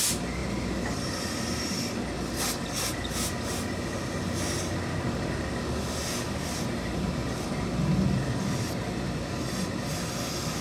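Hose-fed tailor's steam iron pressing wool suit cloth: a sharp hiss of steam at the start, then repeated short puffs of steam over a steady rushing hiss.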